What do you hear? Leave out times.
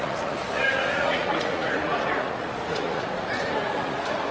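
Indistinct crowd chatter, many voices overlapping in a large indoor hall.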